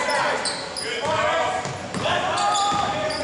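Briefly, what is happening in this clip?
Basketball dribbled on a hardwood gym floor, the bounces echoing in a large gymnasium, under steady chatter of spectators.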